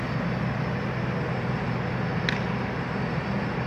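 Steady low hum over a noisy outdoor background, with one short sharp click about two seconds in.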